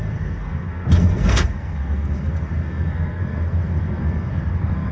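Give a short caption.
A car's cabin with a steady low road rumble, broken by three short jolts as the car crosses speed bumps, the later two each a quick double thump.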